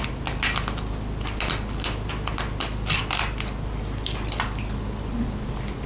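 Irregular light clicks and crackles, about a dozen over four and a half seconds, from a plastic water bottle being capped and handled.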